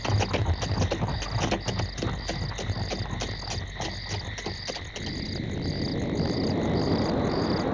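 Night chorus of frogs and insects, with a high chirp repeating about twice a second. Over it, horse hooves and the chariot clatter toward the listener for the first five seconds, then a rush of noise swells up.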